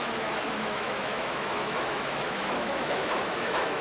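Steady loud hiss and rumble of room noise picked up by the courtroom microphones, with faint low murmuring voices underneath.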